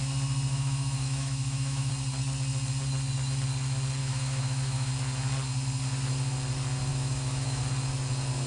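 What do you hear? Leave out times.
Electric motors and propellers of a Q800 multirotor drone, heard through its onboard camera.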